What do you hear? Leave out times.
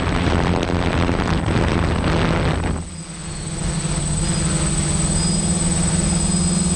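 An engine running under loud rushing noise.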